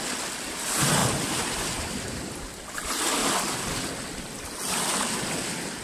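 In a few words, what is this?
lake waves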